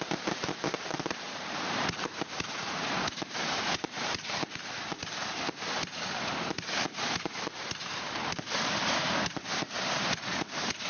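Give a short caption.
Aerial fireworks display: shells bursting overhead in a dense, unbroken barrage of bangs and crackling.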